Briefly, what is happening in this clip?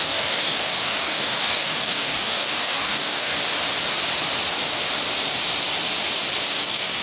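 Waterfall pouring down a rock face, heard up close as a steady rushing hiss of falling water.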